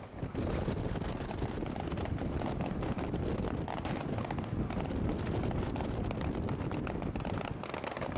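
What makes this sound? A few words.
fireworks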